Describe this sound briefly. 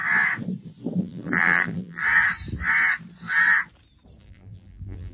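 A bird calling repeatedly.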